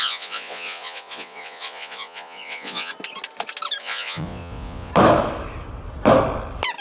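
Ping pong balls bouncing on a hardwood floor: runs of light, sharp clicks that come quicker as each bounce gets lower. Two louder, ringing knocks come about four and a half and six seconds in.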